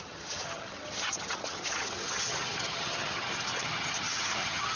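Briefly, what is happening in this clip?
Footsteps crunching irregularly through dry rice stubble.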